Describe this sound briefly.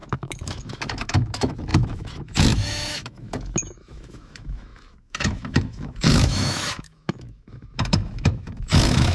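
Cordless impact driver with a socket extension running in short bursts, about four loud ones, each spinning up with a rising whine as it backs out bolts, with clinks of the tool and metal between the bursts.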